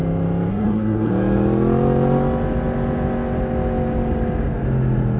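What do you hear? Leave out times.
2020 Yamaha MT-10's crossplane inline-four engine heard from on board.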